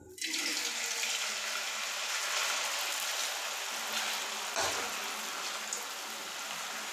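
Cornflour-coated potato sticks deep-frying in hot oil in an aluminium kadai: a steady sizzle starts suddenly about half a second in as they hit the oil, while a metal spoon stirs them. Around four and a half seconds in, the spoon gives a sharp clink against the pan.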